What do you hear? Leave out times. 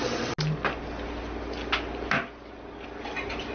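Metal tongs clinking against a stainless steel steamer pot as steamed kale is lifted out, over a steady kitchen hum.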